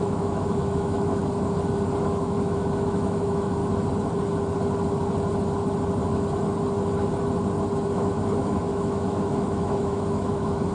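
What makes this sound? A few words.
washing machine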